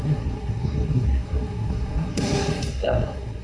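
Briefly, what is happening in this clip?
Aikido breakfalls on the dojo mat.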